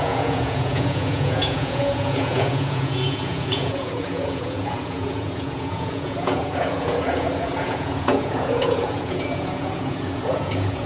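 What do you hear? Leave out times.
Pithas of palm pulp and rice flour deep-frying in oil in a steel wok, a steady sizzle. Now and then a metal slotted spoon clinks sharply against the wok as the pithas are turned and lifted out.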